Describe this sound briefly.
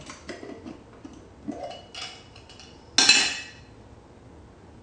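Glass mason jar of vinaigrette being shaken and handled, with light rattling and clicking of the jar and its metal lid.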